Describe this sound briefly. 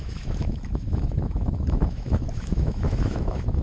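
Wind buffeting the microphone of a deck-mounted camera on a sea kayak, a steady low rumble, with choppy water slapping the hull and paddle strokes splashing now and then.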